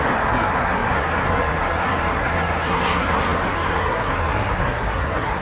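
Steady outdoor background noise with a low rumble, with a brief faint higher sound about two and a half seconds in.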